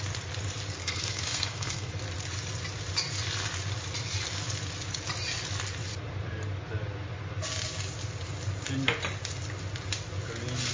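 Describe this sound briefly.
Beaten eggs sizzling as they fry in hot oil in a black wok, with a metal spatula scraping and tapping against the wok as the egg is stirred and turned.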